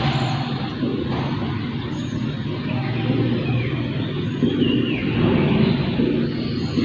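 Steady background noise with a low hum, and a few faint short high squeaks over it.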